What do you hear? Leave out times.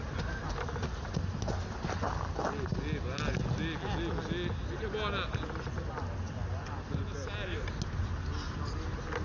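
Footballs being struck in a shooting drill.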